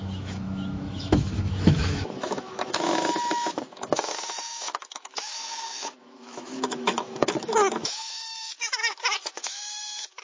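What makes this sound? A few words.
cordless drill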